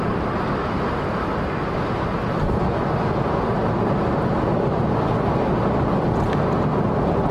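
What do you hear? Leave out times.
Steady road noise of a car driving at expressway speed: tyres on asphalt and the engine running.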